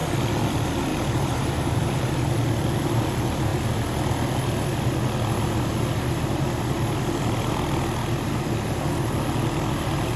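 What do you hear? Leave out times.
MD 500E helicopter's turboshaft engine and main rotor running steadily, the rotor turning while the helicopter sits on the ground.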